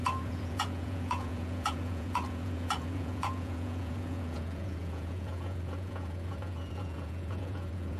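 An engine running steadily in a low drone, its higher note dropping in pitch about halfway through. In the first few seconds, seven sharp metallic knocks ring out about half a second apart.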